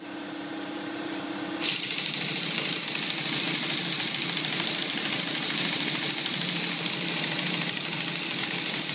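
Power tool driving the threaded rod of a coil-spring compressor to compress a long front coil spring. It starts with a steady motor whine, and about two seconds in a much louder harsh mechanical rattle joins as the tool comes under load, running until it stops just before the end.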